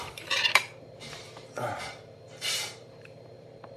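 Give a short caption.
Metal spoon and chopsticks clinking and knocking against bowls and dishes while eating, an irregular run of separate sharp clinks.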